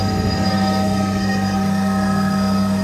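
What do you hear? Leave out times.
Helicopter in flight heard from inside the cabin: a steady, unbroken drone of rotor and engine with a low hum and a faint high whine.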